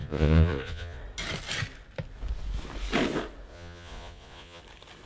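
Grain scooped with a metal scoop from a plastic bucket and poured into a rubber feed pan on straw. It comes as a few short rattling pours with a sharp knock about two seconds in, then dies down.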